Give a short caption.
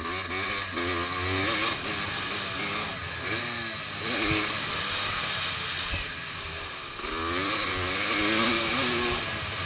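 Honda dirt bike engine heard from on board, revving up and easing off again and again as the rider accelerates and shifts around the track.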